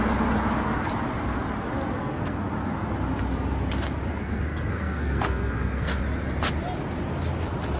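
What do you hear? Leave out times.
Low, steady rumble of work-truck engines and road traffic.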